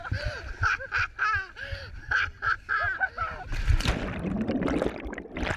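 Seawater splashing as swimmers wrestle, with excited voices in short repeated bursts over the first few seconds. A little under four seconds in, a dense rush of churning water takes over as the camera is plunged through the splashes.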